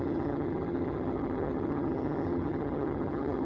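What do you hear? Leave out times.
Boat engine running at a steady, even pitch, a constant low drone with no change in speed.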